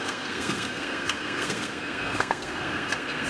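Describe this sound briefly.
Automatic roll-to-roll CCD-positioning hole punching machine running: a steady mechanical whine with frequent sharp clicks and knocks at uneven intervals.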